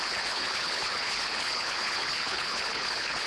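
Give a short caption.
A congregation applauding loudly.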